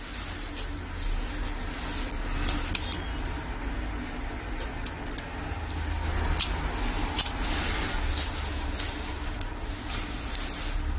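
Hands handling and peeling a stretch-release battery adhesive strip and its plastic backing film: light rustling of the film with scattered sharp little ticks.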